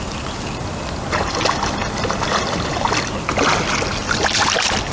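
Water splashing and sloshing right beside a fishing kayak while a hooked fish is reeled in. It starts about a second in as irregular sharp splashes that grow louder toward the end.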